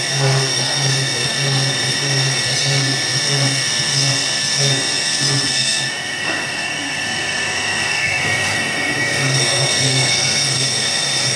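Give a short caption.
Vertical milling machine's end mill cutting a cast aluminium gearbox casing under flood coolant.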